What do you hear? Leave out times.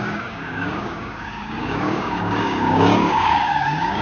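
A car doing donuts.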